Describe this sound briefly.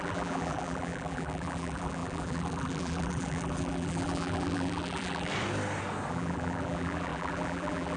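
Road traffic passing close by: a steady stream of cars and small motor scooters, with engines and tyre noise.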